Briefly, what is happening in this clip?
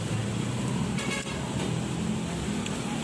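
Street traffic noise.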